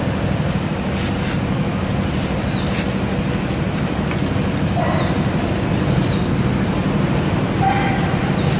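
Steady, high-pitched insect chorus over a low hum, with a few faint short calls, the clearest about seven and a half seconds in.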